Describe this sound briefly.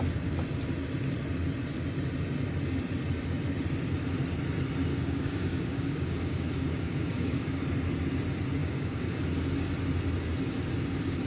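Steady low mechanical rumble with no change in level.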